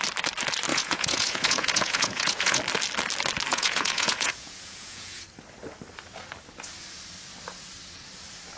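Aerosol spray-paint cans shaken hard, their mixing balls rattling in fast, dense clicks for about five seconds. Then it cuts to a quieter, steady hiss.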